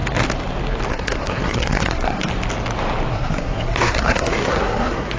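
Aluminium foil wrapper crinkling and crackling as it is unwrapped and crumpled by hand, in a dense run of irregular crackles over a steady low hum.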